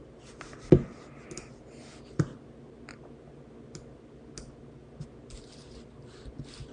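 Scattered clicks of a computer keyboard and mouse, irregular and light, with a few sharper taps about a second in, about two and a half seconds in, and just before the end.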